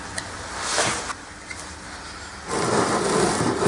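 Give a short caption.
Hand tools and metal parts being handled on a workbench.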